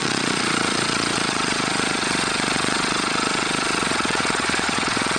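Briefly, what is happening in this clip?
OS FS-48 Surpass four-stroke glow engine turning a Xoar 12x6 propeller at high speed.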